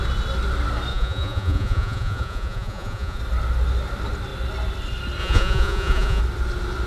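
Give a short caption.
Motorcycle engines idling and running in a steady low rumble that swells and dips, with a few faint clicks.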